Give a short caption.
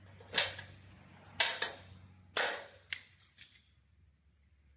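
Hand tools being handled: scattered sharp clicks and knocks as a caulking gun is set down and tools are pulled from a leather tool pouch, with a few louder metallic knocks.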